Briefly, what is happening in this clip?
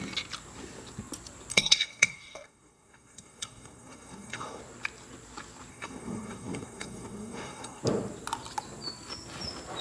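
Metal spoon and fork clinking and scraping on a ceramic plate as rice is scooped up, with sharp clinks scattered throughout.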